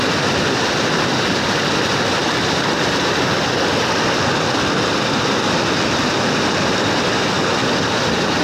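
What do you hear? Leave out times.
Floodwater rushing in a fast, turbulent torrent: a steady, loud rush of water.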